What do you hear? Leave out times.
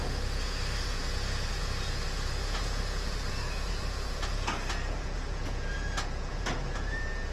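Big Bud four-wheel-drive tractor's diesel engine running steadily while the hitched field cultivator's wings are hydraulically unfolded, with a few metallic clanks from the implement frame.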